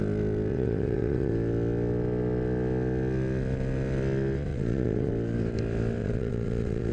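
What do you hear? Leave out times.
Onboard sound of a Yamaha Jupiter MX underbone motorcycle's single-cylinder four-stroke engine, bored up to 177 cc with a 62 mm piston, running under way. The note climbs with the revs and drops sharply several times as the bike pulls along.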